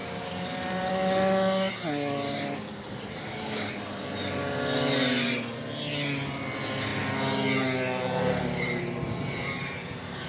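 Simson two-stroke mopeds and small motorcycles riding past in a continuous line, their engines rising as each one approaches and falling away as it goes by. One engine drops sharply in pitch about two seconds in as it passes, and the loudest passes come every few seconds.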